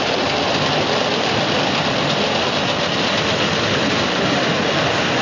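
O gauge tinplate model train running along tinplate track: a steady, dense metallic rattle of wheels on the rails.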